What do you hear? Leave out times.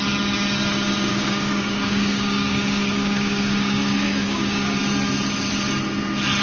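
CNC router's water-cooled spindle milling aluminium sheet.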